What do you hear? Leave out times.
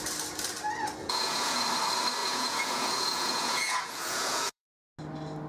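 Arc welding.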